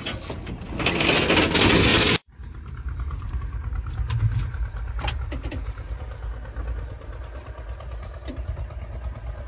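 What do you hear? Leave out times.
JCB JS205 excavator cab door being unlatched and opened, with clunks, rattles and rustling as someone climbs into the cab over a low steady rumble.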